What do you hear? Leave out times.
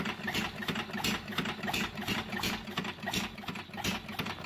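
Replica of Henry Ford's 1893 'Kitchen Sink' engine, a small single-cylinder gasoline engine with a pipe cylinder and a spoked flywheel, running steadily on the bench. Its firing comes as a fast, regular train of sharp pops over the hum of the spinning flywheel.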